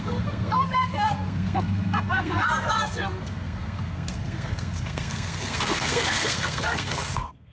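Outdoor water-slide ambience: a steady rush of running water with a low hum, and distant voices calling now and then. It cuts off suddenly near the end.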